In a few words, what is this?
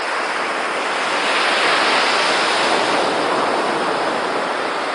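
ocean waves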